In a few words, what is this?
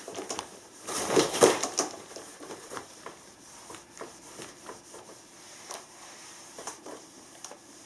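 cat tunnel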